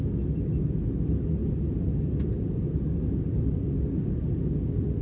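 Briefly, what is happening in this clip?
Steady low rumble of a jet airliner in flight, engine and airflow noise heard inside the passenger cabin, with a few faint clicks.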